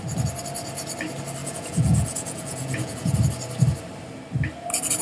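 Red colored pencil scratching back and forth on paper in soft, uneven strokes about one a second, laid on with light pressure and alternating direction.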